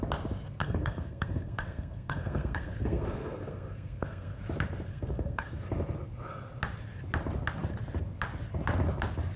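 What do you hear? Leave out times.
Chalk writing on a blackboard: a quick, irregular run of faint taps and short scratches as each stroke of an equation is made.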